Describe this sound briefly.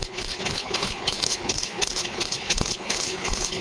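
Rapid, irregular mechanical rattling or knocking over a steady hum.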